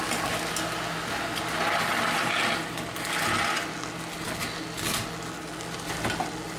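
A wooden spoon stirring frozen cooked white beans into sizzling tomato and onion in a steel pot: a steady sizzle that swells as the spoon turns the mixture, with a few sharp knocks of spoon and beans against the pot near the end.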